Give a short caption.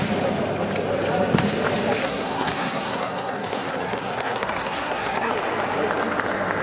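Fencing hall ambience: a steady murmur of voices with scattered footsteps and sharp clicks.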